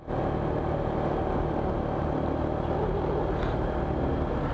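A motorcycle riding steadily in city traffic: a constant engine hum with road and wind noise. The sound cuts in a fraction of a second after the start.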